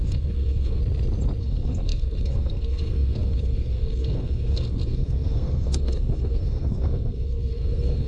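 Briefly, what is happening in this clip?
Steady low rumble of wind buffeting the microphone on a moving bicycle, with tyre noise from rolling over a rough trail and scattered clicks and rattles from the bike.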